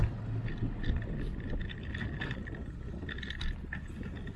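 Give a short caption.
Bicycle rolling along a rough path, with a steady low tyre rumble and repeated knocks and rattles as it goes over bumps.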